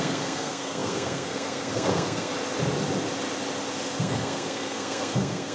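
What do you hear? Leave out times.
Universal testing machine running with a steady hum while pulling a rebar joined by a mechanical coupler in tension.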